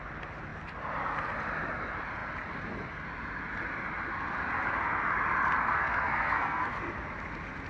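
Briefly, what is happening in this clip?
Minerva mountain bike being ridden with the camera fixed to it.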